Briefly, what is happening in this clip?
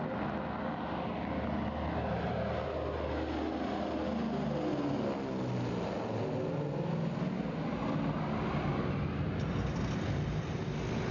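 Lockheed L-1049 Super Constellation's four Wright R-3350 radial piston engines and propellers at take-off power as the airliner lifts off and climbs away.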